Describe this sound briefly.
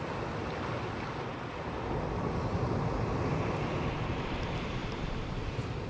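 Ocean surf breaking and washing up a sandy beach.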